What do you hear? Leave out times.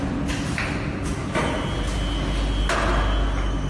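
Automatic pouch filling and capping machine running: irregular mechanical clacks and knocks over a steady low hum.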